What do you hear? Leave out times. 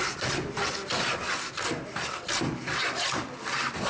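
Hand plane shaving a wooden board in quick, repeated back-and-forth strokes.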